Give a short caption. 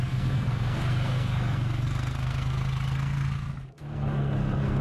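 ATV (quad bike) engine running steadily under way.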